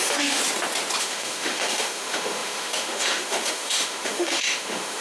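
Scattered light ticks and taps at irregular spacing, a few louder than the rest: a handler and a leashed dog moving on the floor.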